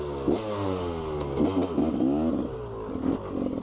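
KTM EXC enduro motorcycle engine being ridden: the revs fall over the first second and a half, then rise and fall again, with a few sharp knocks from the bike.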